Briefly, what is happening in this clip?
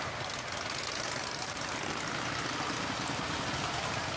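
Harley-Davidson V-twin motorcycles riding past one after another, their engines running in a steady, continuous rumble.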